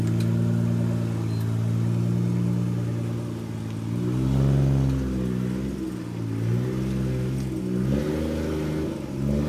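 Nissan R32 Skyline's engine running at a low, steady speed, then a series of short revs rising and falling about once a second as the car is moved slowly into place.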